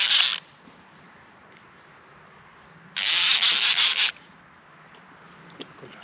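Baitcasting reel rasping in two bursts of about a second each, one at the very start and one about three seconds in, while a hooked fish pulls against the hard-bent rod.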